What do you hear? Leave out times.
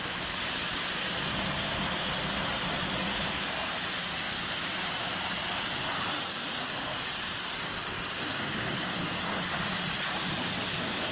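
Car-wash high-pressure water jet spraying onto a car: a loud, steady hiss that never breaks.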